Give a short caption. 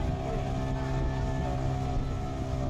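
Small motorboat's engine running steadily under way, heard from on board: a loud, even drone with a strong low hum.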